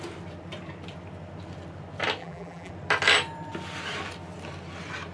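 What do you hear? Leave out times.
Kitchen knife cutting through cooked sweet potato and knocking down onto a hinoki wood cutting board.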